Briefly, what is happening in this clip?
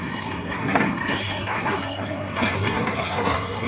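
JCB tracked excavator's diesel engine running steadily while a bucket load of soil pours and rattles into a tipper truck's steel bed.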